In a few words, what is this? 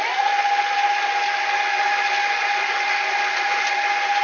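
lathe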